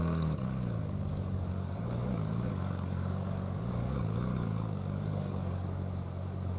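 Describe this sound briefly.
Ferrari 458 Spider's flat-plane V8 idling at the kerb, with a few brief rises in engine speed.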